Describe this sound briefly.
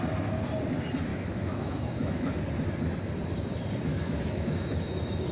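Electric multiple unit of Warsaw's SKM pulling away past the platform.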